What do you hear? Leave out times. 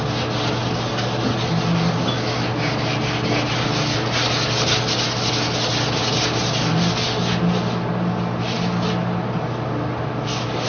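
Sandpaper rubbed back and forth by hand over the freshly painted truck bed side: colour sanding the Rust-Oleum finish to cut down orange peel. The quick strokes pause briefly a few times over a steady low hum.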